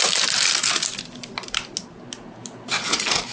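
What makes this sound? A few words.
parchment paper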